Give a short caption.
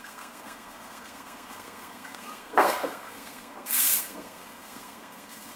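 Cloth-covered fingertip rubbing over the glass of a phone LCD panel, a faint steady rubbing over a low hum.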